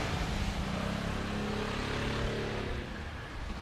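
Street traffic: a motor vehicle's engine running close by over the roar of the road, stopping suddenly near the end.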